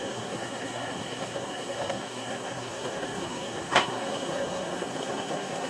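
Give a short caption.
Potter's wheel motor running with a steady hum.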